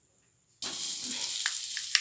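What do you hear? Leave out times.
Butter sizzling as it melts in a hot aluminium kadai.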